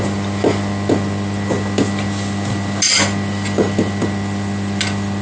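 Light clicks and taps of small metal hand tools against a phone's metal frame during disassembly, with one louder, sharp clatter about two and a half seconds in, over a faint steady hum.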